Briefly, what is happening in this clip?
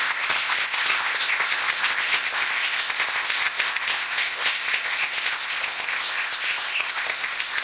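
Audience applauding.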